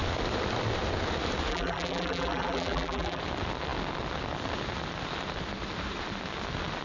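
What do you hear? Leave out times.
Heavy rain pouring steadily in a dense, even hiss.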